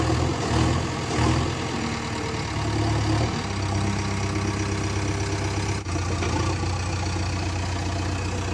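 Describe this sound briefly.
Engine of a tractor-type vehicle running at a steady idle, a continuous low hum. The tone shifts a few times.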